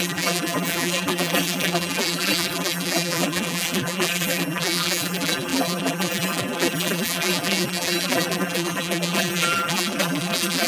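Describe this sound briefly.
Freight train cars rolling past, their wheels clattering over the rail joints in a steady, rhythmic clickety-clack.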